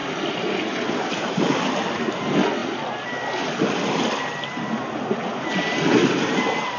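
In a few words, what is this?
waves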